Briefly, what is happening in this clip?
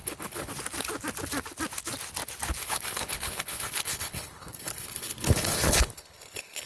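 Dry leaf litter and pine needles crackling and rustling as a wild mushroom is cut at the stem with a knife and lifted out by hand.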